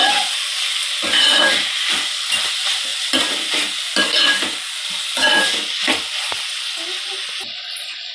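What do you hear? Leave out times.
Steel spatula stirring and scraping mushroom curry in an aluminium pot, with irregular clinks and scrapes of metal on metal over a steady sizzle of frying.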